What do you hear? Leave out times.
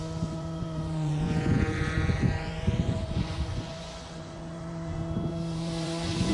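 SAB Goblin Fireball RC helicopter in flight: a steady, pitched rotor hum with a hissing whine that swells and fades as it moves about.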